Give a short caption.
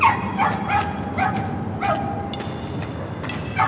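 A dog yapping: about ten short, high barks, each dropping in pitch, in three bouts.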